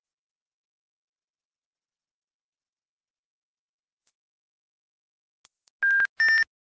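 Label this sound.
whistle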